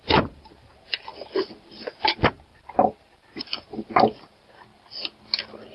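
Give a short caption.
A dozen or so short, irregular clicks and knocks, with some light plastic rustling, from hands handling a soldering iron, its station and a plastic-bagged part while unpacking them.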